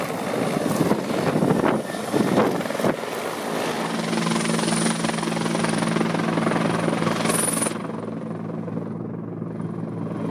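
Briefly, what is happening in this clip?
CH-146 Griffon military helicopter running close by: the rotor thrum and a steady high turbine whine go on as it lifts off, hovers low and passes overhead.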